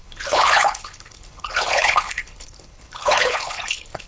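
Oars of a rowing boat dipping and pulling through water: a rhythmic swish and splash about every second and a half, three strokes with a fourth starting near the end.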